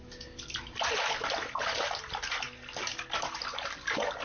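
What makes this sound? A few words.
water splashing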